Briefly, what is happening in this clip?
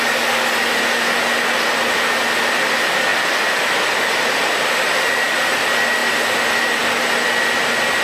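Biscuit production line machinery running: a loud, steady mechanical whir with a constant high whine from the dough-sheet conveyors and forming rollers.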